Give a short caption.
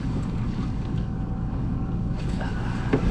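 Steady low wash of water and wind around a small aluminium fishing boat drifting on open sea.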